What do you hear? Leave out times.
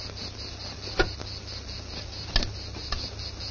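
Steady chirring of insects throughout.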